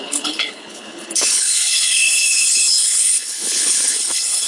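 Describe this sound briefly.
Angle grinder cutting into stainless steel.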